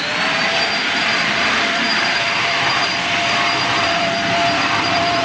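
Stick vacuum cleaner switched on, its motor whine rising briefly as it spins up and then running at a steady, loud pitch over the rush of air.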